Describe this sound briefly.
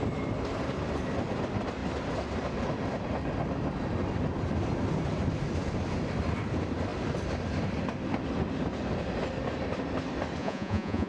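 Freight cars of a long mixed freight train (gondolas, autoracks and covered hoppers) rolling past close by: a steady loud rumble with a constant clatter of steel wheels on the rails.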